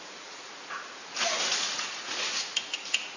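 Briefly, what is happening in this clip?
Rustling and crinkling of a disposable diaper being handled.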